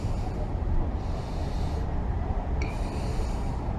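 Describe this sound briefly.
Breathing and rustling close to a body-worn microphone over a steady low hum, with a few short hissy rushes.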